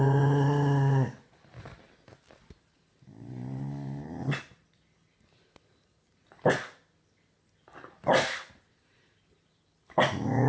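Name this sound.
dog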